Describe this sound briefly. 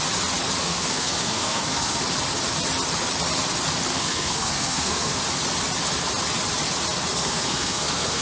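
Small garden waterfall: water pouring over stone ledges into a shallow pool, making a steady, even hiss.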